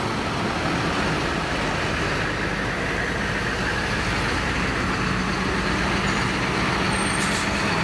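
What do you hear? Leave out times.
Dubbed recording of real road traffic: lorry engines running, with vehicles passing now and then and a few short sharp hisses.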